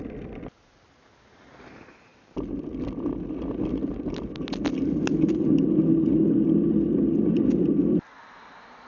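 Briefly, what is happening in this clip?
Radon ZR Race 6.0 mountain bike's front tyre rolling over snow and slush, heard up close, with scattered clicks and rattles.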